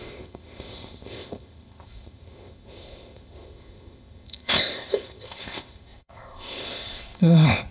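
Cat sounds: a short, sharp burst about halfway through, then a loud, low call that falls in pitch near the end.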